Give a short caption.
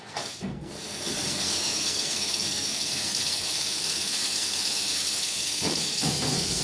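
Automatic chain-link fence weaving machine running as it weaves galvanized wire mesh, giving a steady, loud hissing whir.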